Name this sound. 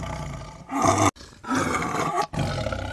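tiger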